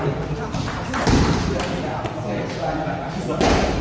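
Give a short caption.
Table tennis ball clicking off rubber paddles and the table during a rally.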